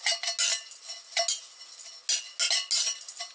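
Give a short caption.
Metal spoon stirring dried herbs in a stainless steel mixing bowl: a quick, irregular run of scrapes and clinks of the spoon against the bowl, each leaving a short metallic ring.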